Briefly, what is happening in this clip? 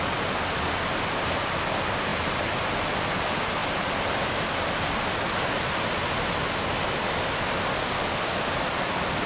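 Small mountain stream cascading over rocks in a series of little waterfalls.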